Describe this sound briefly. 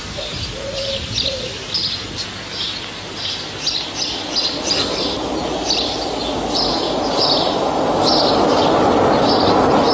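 Small birds chirping over and over.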